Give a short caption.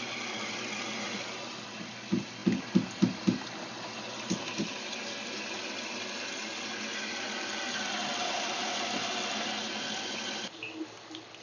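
Tap water running steadily into a sink, with a low steady hum underneath.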